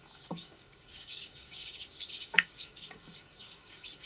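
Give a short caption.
Small birds chirping faintly and continually, with a few sharp clicks and knocks from raw chicken pieces being handled in a stainless steel pot.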